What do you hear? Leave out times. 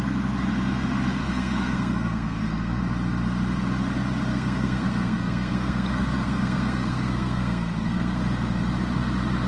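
Diesel engine of a JCB 3DX backhoe loader running steadily as the machine pushes and levels soil with its front bucket.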